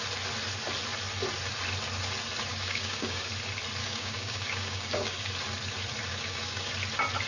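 Diced chicken breast sizzling steadily in hot oil in a nonstick wok, with a few light scrapes and taps of a wooden spatula stirring it. A sharper knock comes about three-quarters of the way through.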